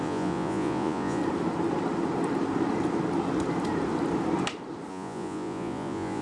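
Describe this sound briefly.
Steady mechanical hum over a background rush.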